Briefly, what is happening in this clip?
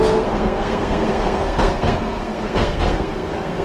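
Hankai Tramway Mo 351-class tram running, its nose-suspended traction motors giving a whine that rises and falls in pitch. Steel wheels clack now and then over rail joints.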